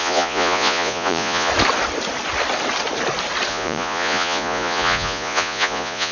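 River water rushing, a steady hiss, with scattered faint clicks over it.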